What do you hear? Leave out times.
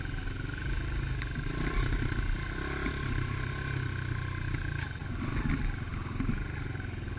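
Dirt bike engine running while riding along a rough dirt trail, its pull changing with the throttle, with wind rushing over the helmet-mounted microphone.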